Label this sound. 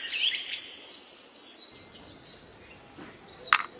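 cow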